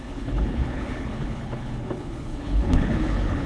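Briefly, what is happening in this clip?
2010 Jeep Wrangler JK's 3.8-litre V6 idling steadily on new spark plugs, running smoothly with no misfire.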